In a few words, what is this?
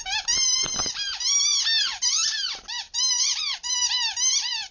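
squeaky toy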